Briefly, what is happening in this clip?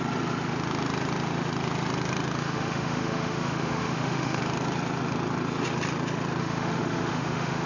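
Senci 7.5 hp single-cylinder four-stroke engine on a belt-driven push lawn mower, running steadily.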